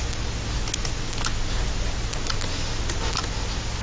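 Irregular sharp clicks of a computer mouse and keyboard being worked, over a steady low hum.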